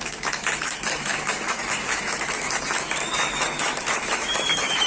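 Crowd applauding: many hands clapping densely and irregularly, starting at once. A thin high wavering tone rises above the clapping near the end.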